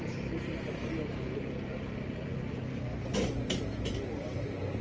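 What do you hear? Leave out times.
Outdoor market ambience: indistinct chatter of people around the stalls over a steady traffic rumble.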